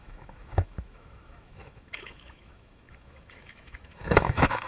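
A bass released by hand splashes into the water beside the canoe: a short burst of splashing about four seconds in. A single knock sounds just under a second in.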